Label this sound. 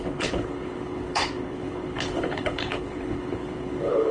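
computer keyboard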